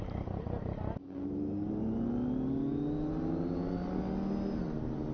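Kawasaki Z900 inline-four motorcycle engine pulling under acceleration while riding. Its pitch rises steadily for about three seconds, then drops on an upshift near the end.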